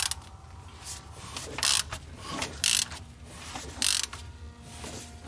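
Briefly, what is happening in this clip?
Ratchet wrench clicking in uneven strokes as the crankshaft of a 2013 Range Rover Sport's 5.0-litre V8 is turned over by hand, checking that the engine spins freely and the timing is right after new timing chains have been fitted.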